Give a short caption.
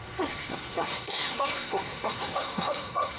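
Yorkie puppy crying.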